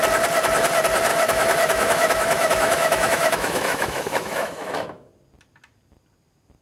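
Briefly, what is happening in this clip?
The 1948 Ford 8N tractor's four-cylinder engine being cranked over by its electric starter for a compression test.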